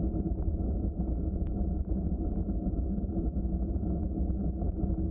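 Steady low rumble of a bicycle rolling along a trail: tyre noise mixed with wind buffeting the microphone, unchanging throughout.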